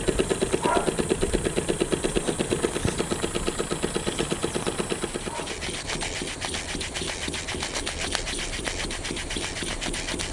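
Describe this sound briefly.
Small live-steam model engines running, a RETROL Stephenson's link engine and Watt's beam engine, with a rapid, even beat and a steady high hiss.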